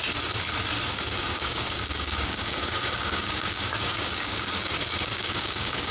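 Chopped carrots, green beans and capsicum sizzling steadily in hot oil in a kadai, with a few light clicks of the steel spatula against the pan as the vegetables are stirred.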